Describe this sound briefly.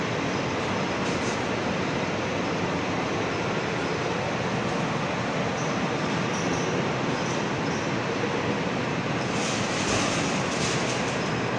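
Industrial shot blasting machine running: a steady, even rushing noise.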